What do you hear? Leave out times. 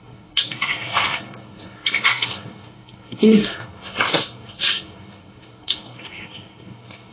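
Close-miked mouth sounds of eating seafood-boil shellfish: chewing, lip smacks and wet clicks, many short and irregular.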